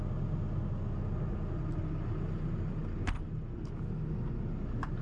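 Steady low drone of the motorhome's running engine, with one sharp click about three seconds in and a few lighter clicks around it from the storage-compartment doors and their latches being handled.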